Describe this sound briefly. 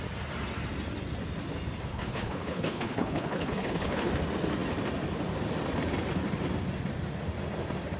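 Mixed freight train, CSX Q410, rolling past on the near track: a steady rumble of freight cars' wheels on the rails.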